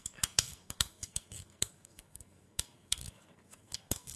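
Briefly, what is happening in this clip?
Hand ratchet clicking in quick irregular runs as the cam tower bolts are backed out.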